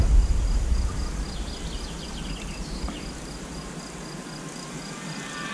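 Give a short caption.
Insects chirring steadily in a high, fast-pulsing tone.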